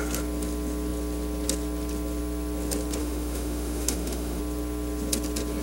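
Low, steady electrical mains hum through the church sound system, with a few faint ticks scattered through it.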